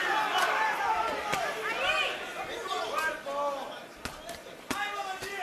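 Sharp smacks of boxing-glove punches landing, several times over a few seconds, under men's voices talking and shouting in the arena.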